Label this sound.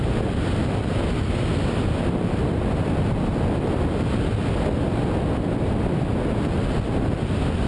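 wind noise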